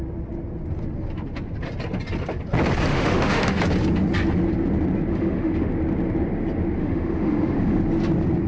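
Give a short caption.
Vehicle engine and road drone heard from a dashcam inside the cab, with a steady hum.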